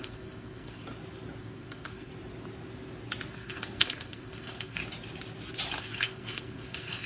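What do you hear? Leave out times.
Scattered clicks, taps and light rattles of a Garmin T5 GPS dog collar's plastic housing being fitted together and its strap and metal buckle being handled.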